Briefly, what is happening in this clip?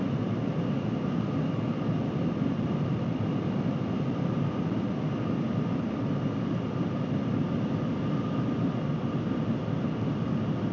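Cabin noise of the Shanghai Transrapid maglev train running at about 431 km/h.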